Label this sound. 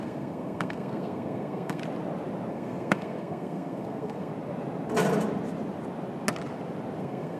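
basketball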